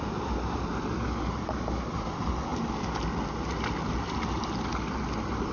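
Steady rushing of water spilling over a small concrete weir into a creek, with a couple of faint clicks a little under two seconds in.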